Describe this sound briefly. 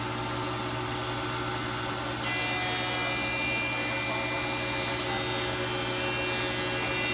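Grizzly jointer running while walnut strips are pushed across its cutterhead to plane off old polyurethane finish. A steady machine hum that changes abruptly a few times.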